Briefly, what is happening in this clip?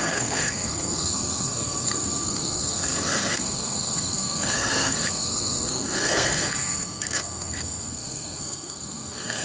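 Insects droning in the undergrowth, a steady high-pitched buzz, with irregular light knocks and rustles throughout.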